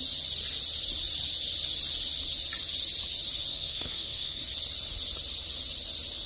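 Steady high-pitched buzzing of tropical insects, a continuous chorus that swells slightly about half a second in and then holds.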